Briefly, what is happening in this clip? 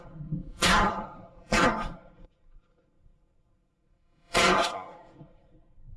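Shotgun shots fired at wood pigeons, heard very close and loud from a gun-mounted action camera.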